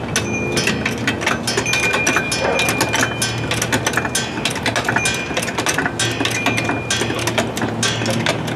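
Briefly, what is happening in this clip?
Rapid, irregular metallic clicking and clinking as a jack raises the Jeep's rear axle, with a wind chime ringing faintly now and then.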